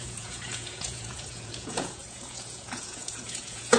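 Milk bubbling and sizzling in a hot frying pan under fried provision topped with grated cheese: a faint, steady hiss with a few small clicks. A short, louder clatter near the end.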